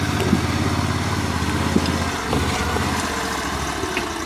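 Engine of a tracked six-wheel amphibious ATV running at low throttle as it inches forward onto a timber balance beam; the engine note dips about halfway through, with a couple of faint clicks.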